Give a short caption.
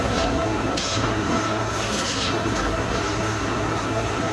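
Steady foundry shop noise: machinery and furnace drone with a steady high hum, and scattered metallic clinks and clatters.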